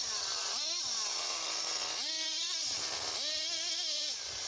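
Radio-controlled off-road car's small engine revving up and down in a high buzz, surging about three times and easing off near the end.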